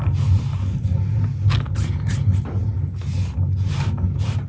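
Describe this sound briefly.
Curved chopping knife rocking through diced onion on a wooden cutting board.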